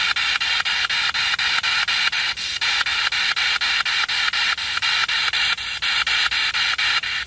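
Handheld spirit box sweeping through radio frequencies: a steady hiss of static cut by rapid, even clicks, about five a second, as it jumps from channel to channel.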